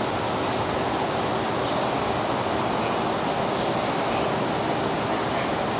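Insects trilling in one steady, unbroken high-pitched drone over a faint hiss of background noise.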